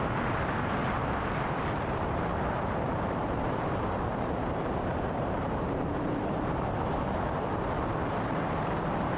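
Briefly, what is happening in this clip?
Sea-Doo personal watercraft under way at a steady cruise: a loud, even rush of wind and water over a low engine hum that shifts a little in pitch now and then.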